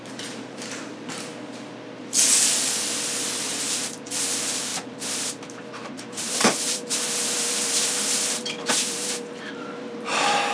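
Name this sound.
water sprayer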